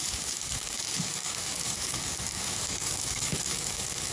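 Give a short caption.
Satay chicken sizzling on foil on a portable propane grill: a steady hiss with scattered small pops.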